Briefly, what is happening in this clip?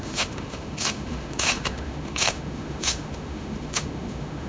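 Magazine paper being handled and torn by hand.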